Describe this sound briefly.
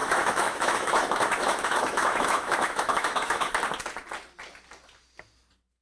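Audience applauding.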